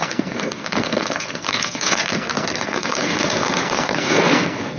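Foil wrapper of a baseball card pack crinkling as the cards are pulled out and handled, in several short bursts of rustling, loudest right at the start.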